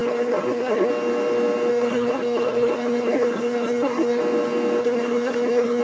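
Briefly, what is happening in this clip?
Electric stand mixer motor running at a steady speed, beating carrot cake batter as flour goes in, with a constant whine.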